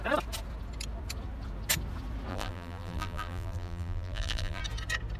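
Hand tools clinking and tapping on metal parts of a truck gearbox being reassembled: scattered sharp knocks, and a quick run of metallic clicks past the middle, over a steady low hum.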